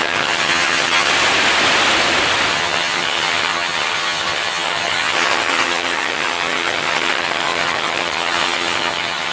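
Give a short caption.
Surf washing on a shore.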